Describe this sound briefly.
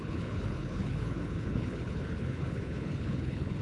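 Large intercity coach's diesel engine running as the bus drives past over a rough, damaged road, with tyre and body noise.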